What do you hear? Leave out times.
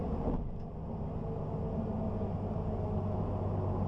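MAN SL 202 city bus driving under way, heard from inside the passenger cabin: the diesel engine's note rises and falls as the bus speeds up and slows, over steady road noise.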